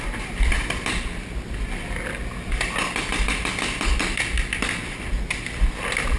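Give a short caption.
Paintball markers firing.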